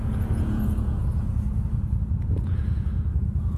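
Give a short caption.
ATV engines: one runs steadily close by throughout, while other quads rev up and down as they climb a slope.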